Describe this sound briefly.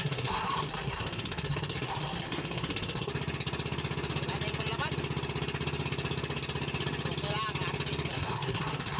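Outrigger fishing boat's engine running steadily under way, loud and constant, with a man's voice faintly heard over it.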